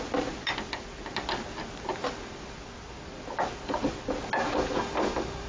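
Light metallic ticks and clicks of an Allen key being turned in the set screw of a door lever handle, as the handle is tightened onto its spindle. The ticks come in two short runs with a pause of about a second between them.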